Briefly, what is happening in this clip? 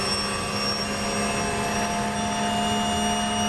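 Porsche 911 GT3 R's 4.0-litre flat-six racing engine at full throttle, heard from inside the cockpit. Its pitch climbs steadily as the car accelerates.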